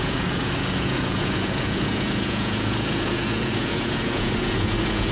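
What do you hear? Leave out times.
Baltmotors Barboss motorized snow tug ("motor-dog") engine running steadily while it tows a loaded cargo sled across snow.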